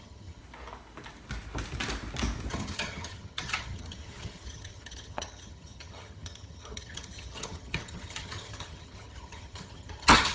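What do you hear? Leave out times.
Small dog moving about on a hardwood floor and mouthing plush toys: faint scattered clicks, taps and rustles of claws, collar and paper price tags.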